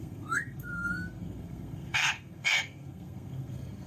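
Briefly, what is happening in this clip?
Alexandrine parrot squawking.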